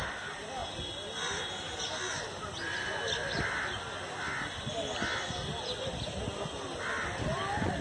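Birds cawing, a harsh call repeating every second or so, one drawn out a little longer midway, over people talking in the background.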